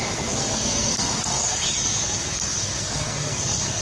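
Steady outdoor background rumble and hiss, like wind or distant traffic, with a few faint short high chirps and light clicks over it.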